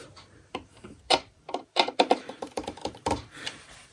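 Hand screwdriver tightening screws into the panels of a flat-pack side table: a string of short, irregular clicks and taps of the tool and screws against the board, starting about a second in.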